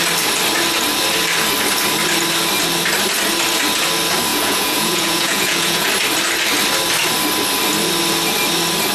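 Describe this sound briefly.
RepRap Huxley 3D printer mid-print: its stepper motors whir and buzz as the print head and bed move.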